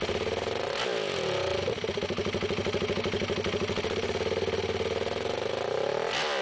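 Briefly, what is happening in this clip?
Yamaha YFZ450's single-cylinder four-stroke engine, freshly installed, running through an NMotion full aftermarket exhaust system. It idles steadily for about half the time.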